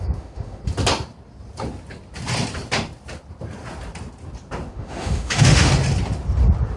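Sheet of corrugated metal roofing scraping and rattling as it is dragged up over a truck's steel bow frame, in several separate pulls with the loudest about five and a half seconds in.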